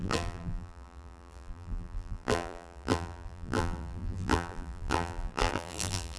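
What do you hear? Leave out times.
Hatchet chopping into a thin dead tree trunk.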